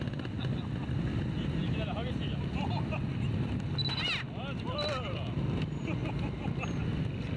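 A child's high-pitched voice calling out twice, about three and a half and four and a half seconds in, over a steady low rumble.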